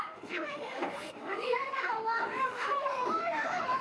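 A group of young children talking and calling out at once while they play, several high voices overlapping.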